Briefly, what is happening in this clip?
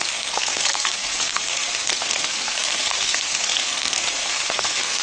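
Rain falling on leaves: a steady hiss with scattered sharp ticks of single drops striking.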